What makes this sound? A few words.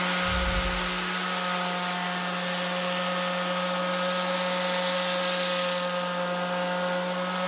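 sander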